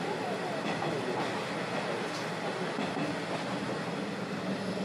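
Running noise heard inside a Series 50 passenger coach, Ohafu 50-702, recorded with a window slightly open. The wheels click sharply over rail joints at uneven intervals, over a steady rolling rumble.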